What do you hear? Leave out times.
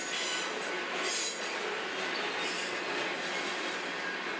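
Freight cars of a mixed manifest train (coil cars, boxcars and tank cars) rolling past: loud, steady clatter of steel wheels on the rail with knocks at the joints and high-pitched wheel squeal.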